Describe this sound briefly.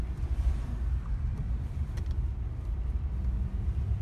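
A car driving, heard from inside the cabin: steady low road and engine rumble.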